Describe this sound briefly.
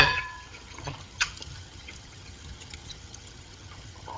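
Close-miked slurping and wet chewing of thick cold udon noodles.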